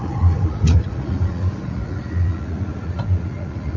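Steady low rumble of a car's engine and tyres on the road, heard from inside the moving car, with a single sharp click about a second in.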